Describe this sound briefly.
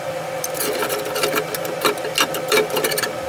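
A few knocks as a plastic bottle is handled.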